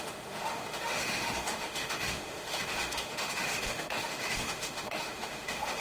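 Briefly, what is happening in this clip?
Wood-carving chisel pushed by hand through a wooden board, a run of short scraping cuts as shavings lift.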